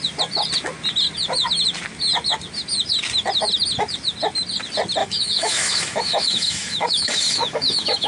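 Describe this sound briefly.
Chickens clucking, with rapid high chirps all the way through.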